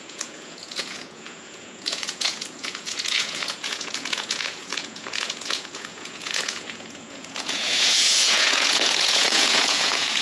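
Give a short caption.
Foil letter balloon crinkling and rustling as it is handled and a straw is worked into its valve.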